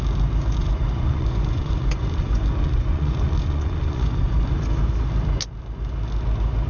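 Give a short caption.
Light aircraft's piston engine running steadily, heard from inside the cockpit.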